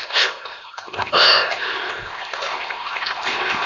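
Sea water splashing from a person swimming, with two sharp splashes in the first second and a half, the second the louder, then softer sloshing and lapping.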